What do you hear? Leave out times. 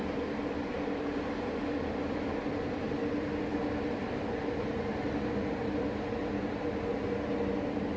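Truck's diesel engine running, heard from inside the cab as a steady low hum with a constant drone, while the truck creeps slowly forward.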